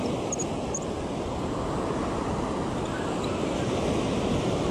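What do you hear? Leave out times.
Ocean surf washing steadily onto the beach, with wind on the microphone.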